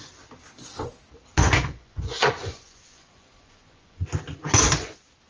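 Handling noise at a leatherworking bench: a few short knocks and rustles as a leather strip and tools are moved about, the loudest about four and a half seconds in as the rotary cutter is picked up.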